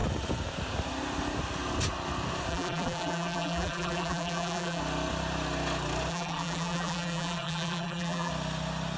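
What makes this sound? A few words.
garden tractor engine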